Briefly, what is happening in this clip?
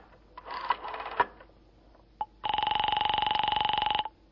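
Telephone being dialed: three short runs of rapid dial clicks.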